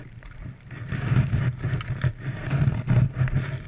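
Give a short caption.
Hiss and swish of a rider sliding and turning through deep powder snow, in uneven surges with low rumbling on the camera microphone.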